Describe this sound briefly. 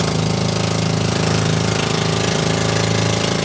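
Engine of a motorized outrigger bangka running steadily at a constant pitch under way at speed, with a rushing noise that fits water and wind passing the hull.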